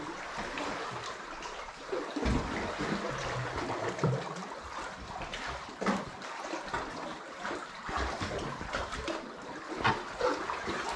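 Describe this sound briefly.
Small waves lapping and sloshing against sandstone sea-cave rock around a kayak, with frequent sharp slaps of water.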